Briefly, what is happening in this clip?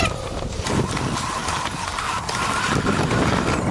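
Mountain bike riding over a rough dirt trail: tyres crunching on grit and the bike rattling over bumps, with wind buffeting the microphone.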